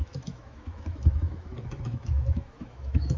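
Computer keyboard typing: an irregular run of dull keystrokes as a search query is typed.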